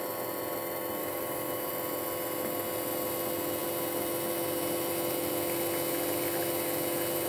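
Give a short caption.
Commercial three-group espresso machine brewing: a few clunks as a portafilter is locked into a group head.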